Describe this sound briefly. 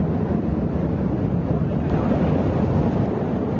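Steady outdoor background noise with street traffic.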